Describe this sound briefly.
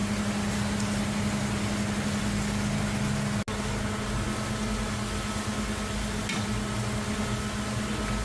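Steady low electric hum of kitchen machinery over a hiss, with a few light clinks of a metal ladle against aluminium pots. The hum breaks off abruptly a few times.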